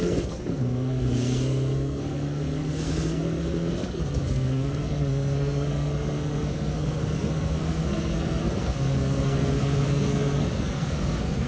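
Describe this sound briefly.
Big-turbo Skoda Fabia 1.9 TDI four-cylinder diesel heard from inside the cabin, accelerating hard through the gears.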